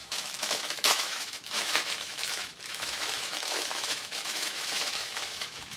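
Clear plastic clothing bag crinkling as it is handled and pulled open, irregular and continuous, with a sharper crackle about a second in.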